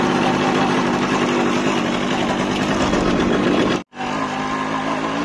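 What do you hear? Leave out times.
Yamaha RX 100 motorcycle's two-stroke single-cylinder engine running steadily while riding.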